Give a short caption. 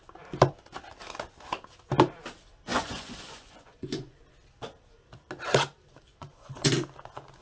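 A Triple Threads football card box being opened and its cards handled: packaging tearing and crinkling, with scattered sharp taps and clicks of cardboard and cards.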